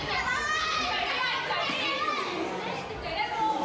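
Several young people's voices talking and calling out over one another, echoing a little in a large hall.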